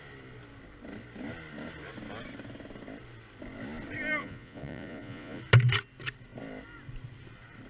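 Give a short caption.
KTM 300 two-stroke dirt bike engine revving up and down as it is ridden through tight wooded singletrack.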